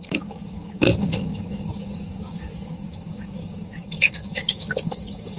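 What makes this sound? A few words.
batter mixing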